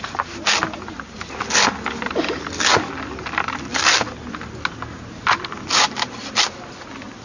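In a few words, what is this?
vegetable chopping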